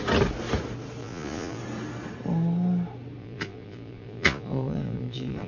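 A large corrugated cardboard shipping box being handled and tipped open, with its flaps rustling and scraping and a few sharp taps and knocks on the cardboard. A short hummed voice sound comes about halfway through.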